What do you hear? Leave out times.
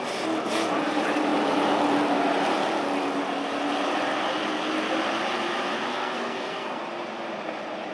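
A pack of Super Pro race trucks running at speed around an oval track.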